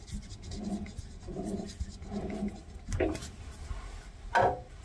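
Plastic nozzle of a glue bottle scratching faintly against a brass part in a lathe chuck as glue is spread on, in soft strokes repeating less than once a second. A single sharp tap comes near the end.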